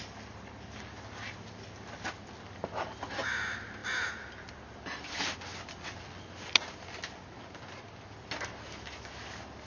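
Wooden beehive parts knocking and clicking as the hive's cover and boxes are handled, with a sharp click about six and a half seconds in. A bird calls twice a little before the middle.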